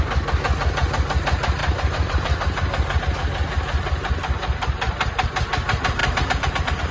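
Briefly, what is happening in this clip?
Công nông three-wheeled dump truck's single-cylinder diesel engine running steadily as the loaded truck drives over rough ground, with a fast, even beat of firing strokes.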